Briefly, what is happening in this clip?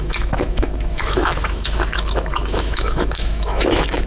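Close-miked crunching and chewing of fibrous bamboo shoot: many crisp bites and wet mouth clicks, with a few louder crunches.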